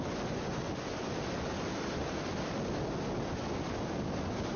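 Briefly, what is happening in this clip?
Steady rush of wind and tyre noise from a car driving along a paved road, with wind blowing on the microphone.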